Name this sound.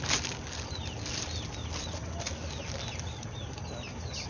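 plastic sheet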